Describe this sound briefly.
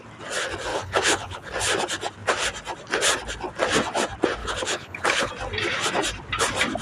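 Rubbing and scratching on a handheld phone's microphone as it is carried while walking: a dense, irregular run of scratchy clicks.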